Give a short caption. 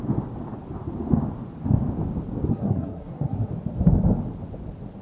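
Thunder from a thunderstorm: two long rolling peals.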